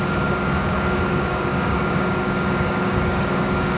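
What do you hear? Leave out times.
FMC LMD2000 deicer truck's engine and hydraulic system running steadily, with a thin steady whine over the engine drone while the boom is raised.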